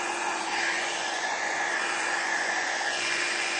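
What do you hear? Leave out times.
Revlon 500-watt styling-brush hair dryer blowing steadily, a rush of air with a steady motor hum, shifting a little as it is moved close over the ink.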